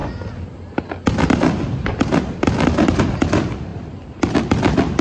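Aerial firework shells bursting overhead: sharp bangs coming in quick volleys, a cluster about a second in, a dense run through the middle and another near the end, each with a short echoing tail.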